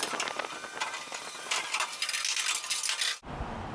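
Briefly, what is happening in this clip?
Sped-up sound of a pole being pushed up along a sailboat mast: fast, dense clattering and clicking.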